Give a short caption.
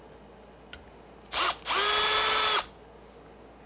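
Milwaukee Fuel cordless driver backing out a screw from an RC truck's plastic chassis.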